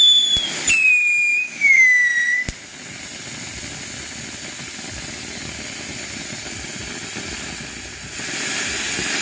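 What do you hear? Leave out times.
Three-stage ground fountain firework.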